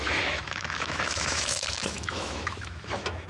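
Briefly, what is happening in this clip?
Low steady rumble with scattered crunches and knocks over it.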